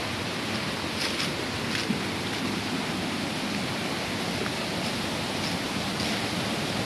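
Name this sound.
stream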